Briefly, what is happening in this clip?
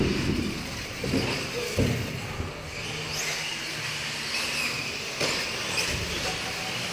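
1/8-scale electric RC buggies racing on an indoor track: a steady mix of motor whine and tyre noise.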